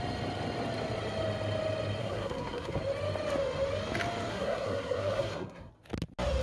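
A motor running with a wavering whine that drifts up and down over a steady low rumble, while a junk car is loaded onto a flatbed trailer. The sound drops out briefly about five and a half seconds in.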